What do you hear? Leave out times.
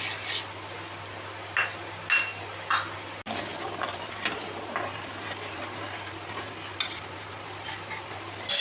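Metal spoon stirring milk in an aluminium pot, with scattered sharp clinks and scrapes against the pot.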